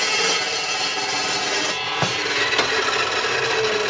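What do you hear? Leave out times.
Metal-cutting chop saw spinning up and cutting through schedule 40 steel pipe with a loud, steady grinding screech.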